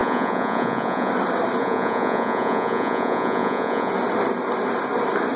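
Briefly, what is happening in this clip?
A 1¼-horsepower garbage disposal running steadily, churning and circulating a large batch of margarita mix and ice through a homemade cooler-and-drum machine.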